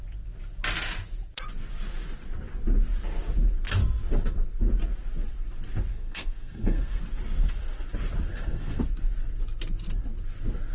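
Irregular knocks and clatter of doors and footsteps while walking through a railway carriage, over a low steady hum.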